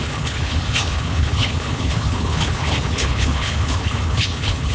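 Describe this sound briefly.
Tap water runs and splashes onto a large black sea bream while a fish scaler scrapes off its scales.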